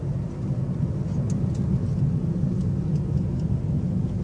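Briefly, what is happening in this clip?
A car driving, heard from inside the cabin: a steady low rumble of engine and tyres on the road.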